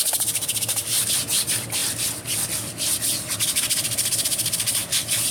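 A hose-fed scrub brush scrubbing a wet, Lichtenberg-burned wooden board in rapid back-and-forth strokes, washing the loose carbon out of the burns.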